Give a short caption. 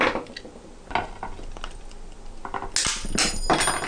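Irregular scraping and clicking of hand-tool work on the clamped knife handle.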